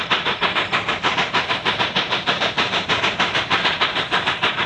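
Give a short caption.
Narrow-gauge steam locomotive's whistle sounding a chord in two long blasts with a short break between them. After a cut, a narrow-gauge steam locomotive works toward the listener with a steady run of quick exhaust chuffs.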